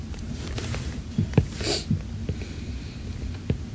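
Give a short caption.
Stylus tapping on an iPad's glass screen in quick, irregular light taps as short pencil strokes are drawn, over a low steady hum.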